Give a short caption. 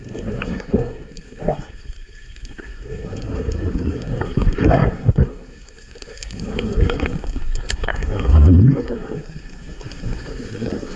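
Muffled underwater sound heard through a diver's camera.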